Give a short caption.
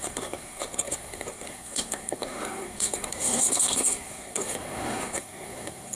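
Side cutters snipping a plastic model-kit part off its sprue: several sharp clicks.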